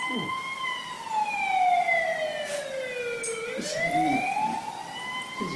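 Ambulance siren wailing: one slow glide down in pitch over about three and a half seconds, then back up again. A few short, quieter low sounds come in under it near the start, about four seconds in, and near the end.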